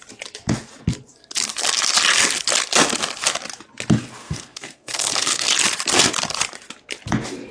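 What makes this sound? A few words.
pack wrapper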